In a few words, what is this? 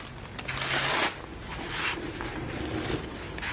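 tissue paper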